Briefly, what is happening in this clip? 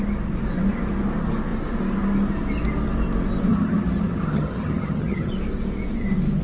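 Polychromos colored pencil shading on coloring-book paper: a soft, continuous scratching and rubbing of the lead.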